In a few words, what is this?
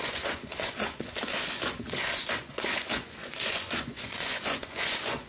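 slime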